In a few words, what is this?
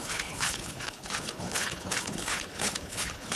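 footsteps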